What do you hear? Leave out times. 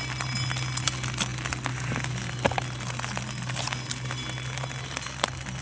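Long-handled spoon scraping and clicking inside a foil freeze-dried meal pouch, the pouch crinkling now and then, over a steady low hum.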